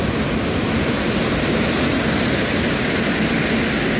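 Ocean surf breaking and washing over a pebble beach: a steady rushing noise with no breaks or single impacts.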